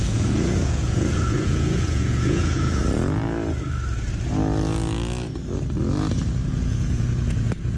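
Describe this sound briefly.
ATV engines revving, their pitch rising and falling again and again.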